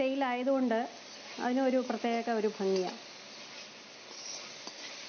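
Prawns frying in oil in an iron wok, a steady sizzle with a metal ladle stirring them against the pan. A pitched, voice-like sound runs over roughly the first half, then only the sizzle and stirring remain.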